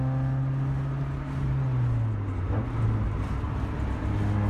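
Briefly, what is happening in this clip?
Honda Civic EG's four-cylinder engine heard from inside the cabin while driving.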